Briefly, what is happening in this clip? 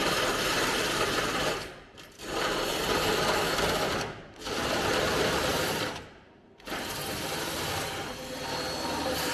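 Cordless drill spinning a small wire brush against the steel bodywork of a Ford Capri, scrubbing off surface rust.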